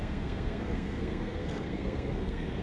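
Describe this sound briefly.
Busy street ambience: a steady rumble of traffic mixed with indistinct voices.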